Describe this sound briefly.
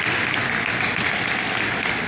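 Audience applauding lightly, with scattered, irregular hand claps over a low background hum of the room.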